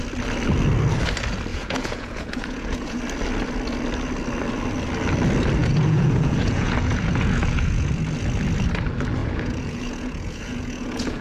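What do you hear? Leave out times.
Mountain bike rolling down dirt singletrack: tyres crunching on loose dirt, with the chain and frame clattering and knocking over bumps and wind rushing past the chest-mounted microphone.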